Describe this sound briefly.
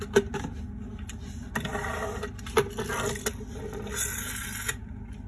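Small diecast toy trucks handled and pushed across a tabletop.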